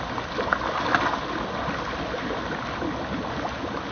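Hot tub jets running, churning the water with a steady bubbling rush.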